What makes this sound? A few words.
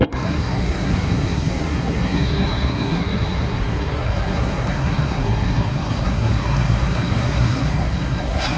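road traffic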